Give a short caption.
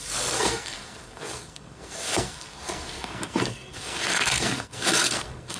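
Purple slime pressed and squeezed by hand in a plastic tub, giving an irregular run of small crackles, pops and squelches of trapped air.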